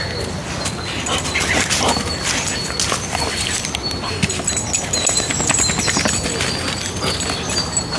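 A black Labrador retriever's paws crunching and rustling through dry leaf litter and twigs, with irregular sharp snaps and clicks. Birds call in the background, and a low cooing call starts near the end.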